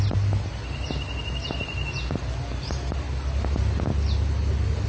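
Outdoor ambience with a steady low hum and scattered sharp clicks. Small birds give several short, falling chirps, with a brief trill near the middle.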